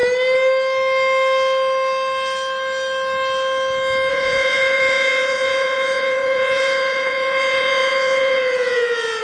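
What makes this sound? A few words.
warning siren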